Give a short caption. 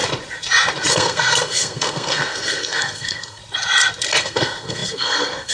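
Heavy, ragged breathing and whimpering moans of a person in heroin withdrawal.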